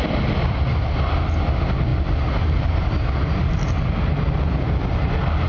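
Boeing 747 freighter's four jet engines at takeoff thrust as it accelerates down a wet runway and rotates. The noise is loud and steady, heaviest in the low pitches.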